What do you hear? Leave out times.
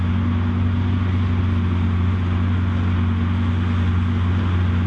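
Ford Super 6 tractor engine running steadily under load, driving a trailed Kemper forage harvester that chops and blows maize, with a Fiat 70-90 tractor pulling the forage wagon alongside.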